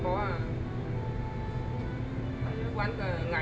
In convenience stores inside, Air conditioning, sound, Hot weather
Sony PCM D50+ Soundman OKM II
New Taipei City, Taiwan